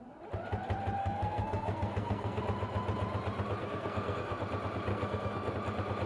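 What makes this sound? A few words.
sewing machine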